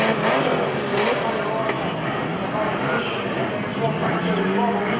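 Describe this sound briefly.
Several pre-1975 classic banger racing cars' engines running together, many overlapping engine notes rising and falling as the cars rev and ease off around the oval.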